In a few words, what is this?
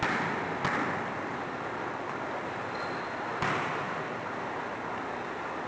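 basketball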